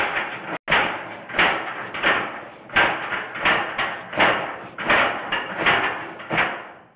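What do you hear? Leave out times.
Sewer inspection camera's push cable being fed down the drain line.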